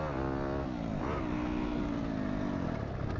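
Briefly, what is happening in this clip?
2015 Yamaha YZ250F's 250 cc four-stroke single-cylinder engine being ridden hard on a motocross track.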